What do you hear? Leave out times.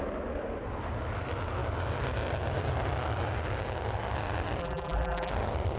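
F-35A Lightning II's single Pratt & Whitney F135 engine in full afterburner on its takeoff roll and climb-out.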